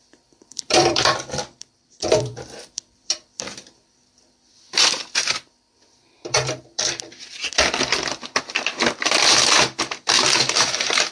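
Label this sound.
plastic packaging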